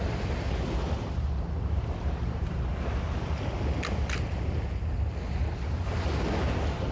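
Ocean surf washing onto a beach: a steady rush of waves that swells a little near the end. Two short, sharp high ticks come in quick succession about three and a half seconds in.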